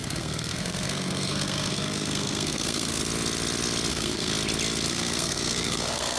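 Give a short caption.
Backpack brush cutter's small engine running steadily.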